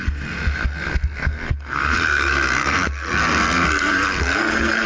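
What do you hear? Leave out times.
250-class motocross bike's engine heard from the rider's helmet camera, revving up and down over and over as the rider works the throttle and gears around the track, with a steady rush of wind over the microphone.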